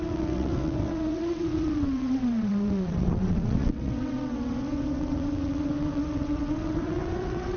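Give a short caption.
Electric motors and propellers of a radio-controlled multirotor drone in flight, heard from its onboard camera.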